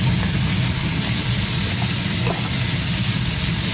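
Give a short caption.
Soft irregular clicks of a spoon mixing natto ssamjang.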